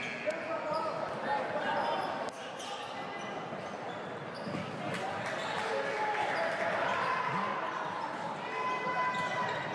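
Live basketball game sound in a gym: the ball bouncing on the hardwood floor, with short high sneaker squeaks and scattered voices from players and spectators.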